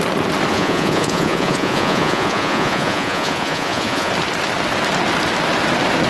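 Heavy pouring rain falling steadily, an even hiss with scattered drop ticks.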